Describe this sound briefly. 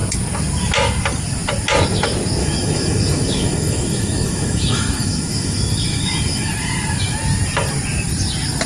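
Several sharp clinks and knocks of metal camp cookware being handled and set on a camping stove on a table.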